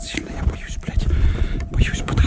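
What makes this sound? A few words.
footsteps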